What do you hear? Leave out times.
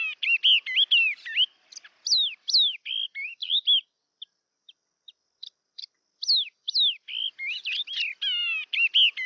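Yellow-eyed babbler singing.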